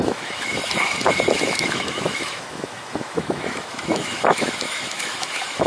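Spinning reel being cranked to bring in a hooked fish, with irregular clicks and knocks from the reel and handling. Wind buffets the microphone throughout.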